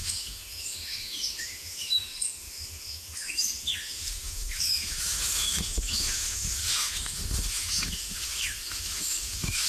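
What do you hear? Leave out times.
Footsteps swishing through wet grass and undergrowth on a woodland trail, with birds chirping and calling throughout.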